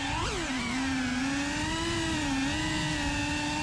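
Cinewhoop FPV quadcopter's brushless motors and ducted propellers whining steadily, the pitch rising and falling gently with throttle. A quick throttle blip a little under half a second in sends the whine up and straight back down.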